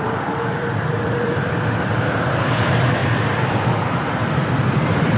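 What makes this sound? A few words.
jet engine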